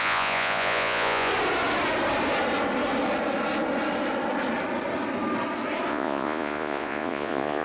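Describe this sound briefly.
CF-18 Hornet's twin General Electric F404 jet engines at takeoff power as the fighter lifts off and climbs away. The jet noise is loud and steady.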